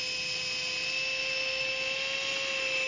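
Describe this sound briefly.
Electric ducted fan of a radio-controlled BAE Hawk jet model (MB1 motor, Wemotec rotor) whining steadily as it taxis.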